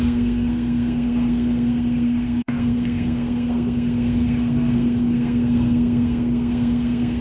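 A steady low hum over faint room noise, with a brief dropout about two and a half seconds in.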